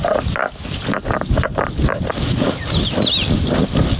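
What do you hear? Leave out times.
A stone roller knocks on a stone grinding slab (shil-nora) in a quick run of sharp taps as cashews and poppy seeds are crushed.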